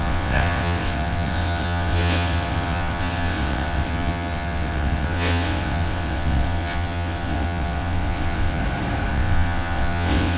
Soundscapes > Urban
amb city suburb activities kengwai cct
Atmosphere of Saint-Ouen, in the Paris region near a postal sorting center. Recorded with a Zoom H1n and two Earsight Standard microphones (Immersive Soundscapes), low-cut at 80 Hz. 11/08/2025 – 9:00 AM
Ambiant, City, Ambiance, Urban, Paris